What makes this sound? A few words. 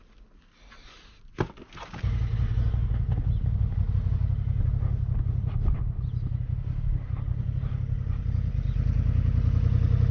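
motorcycle engine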